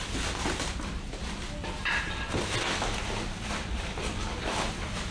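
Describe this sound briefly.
Clear plastic wrap crinkling and rustling as it is pulled off cardboard boxes.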